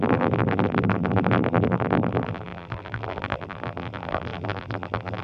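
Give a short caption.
Runaway stagecoach at full gallop: a dense rumble of hoofbeats from the team of horses and the coach's rattling wheels.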